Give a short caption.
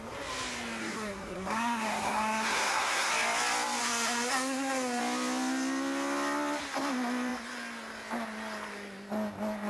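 Car engine revved hard through a cone slalom, its pitch climbing and dropping repeatedly with gear changes and lifts off the throttle, with tyre squeal as the car slides around the cones.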